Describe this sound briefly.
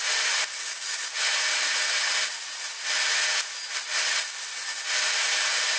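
Bench belt sander grinding a small hand-held metal part, in short strokes as the piece is pressed to the belt and lifted off again.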